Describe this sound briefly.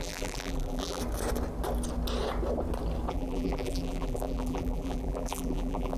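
Close-up biting and chewing of a Double Quarter Pounder dressed with fresh lettuce, tomato and Big Mac sauce.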